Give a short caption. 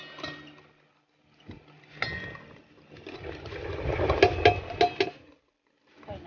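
Wire whisk stirring cake batter in a glass mixing bowl: irregular scraping strokes.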